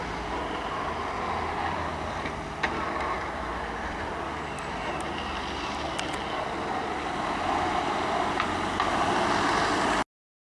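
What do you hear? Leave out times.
Street noise: a steady rolling rush with a few sharp clicks.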